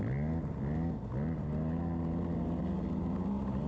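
KTM EXC 250 enduro motorcycle engine under way, revving up and easing off several times in quick succession, then holding a steady pitch for the second half.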